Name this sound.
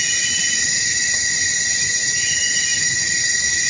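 insects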